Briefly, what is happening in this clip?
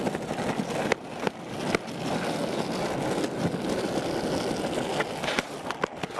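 Skateboard wheels rolling on asphalt, a steady rumble with a few sharp clicks.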